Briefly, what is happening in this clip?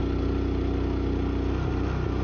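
NorthStar 37-ton log splitter's gas engine running steadily, its note shifting slightly a few times.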